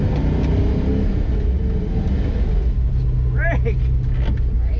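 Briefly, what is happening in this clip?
An off-road truck's V8 engine revving up and dropping back again and again, over a steady low rumble.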